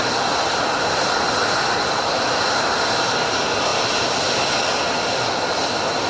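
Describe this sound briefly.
F-35 fighter's single F135 turbofan running on the ground.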